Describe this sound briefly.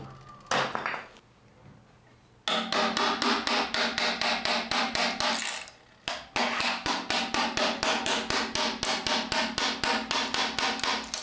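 Hand tool cutting into a hackberry bow stave held in a vise.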